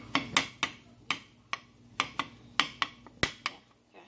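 Metal spoon scraping and clinking against a stainless steel pan while stirring a dry, crumbly flour-and-oil roux, in repeated sharp, uneven clinks about three a second.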